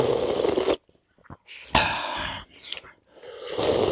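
Soup slurped from a bowl: three long sucking slurps, one at the start, one about two seconds in and one near the end.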